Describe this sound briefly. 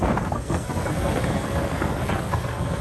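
Tohatsu outboard motor driving an aluminium fishing boat at speed, with wind buffeting the microphone and water rushing past the hull.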